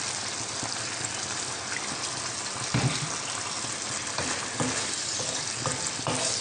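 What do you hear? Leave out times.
Chicken gizzards sizzling in a nonstick pan with freshly added soy sauce, a steady frying hiss.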